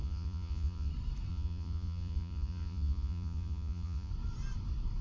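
Steady low rumble of airliner cabin noise aboard a Boeing 777-300ER, heard from an economy seat.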